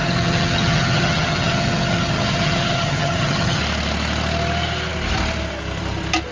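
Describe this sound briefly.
John Deere tractor's diesel engine running steadily under load while pulling a disc plough through the soil.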